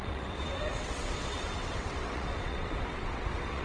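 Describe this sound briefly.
Diesel city buses running at a bus station, a steady low engine rumble as they idle and move.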